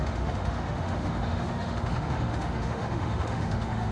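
Churchill tank driving along a dirt track: its engine runs steadily and its tracks run, making one continuous loud, even noise with a low steady hum underneath.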